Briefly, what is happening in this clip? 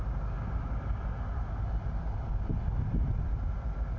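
Wind buffeting a phone microphone in a loud, uneven low rumble, over the distant steady running of two Union Pacific EMD GP38 diesel locomotives moving slowly.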